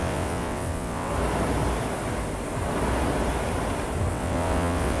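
Air rowing machine's fan flywheel whooshing under hard rowing, the rush swelling with each pull about every one and a half seconds.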